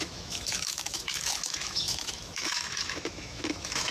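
Thin, brittle clear sheets crackling and crunching in quick, irregular sharp snaps as pieces are broken apart by hand.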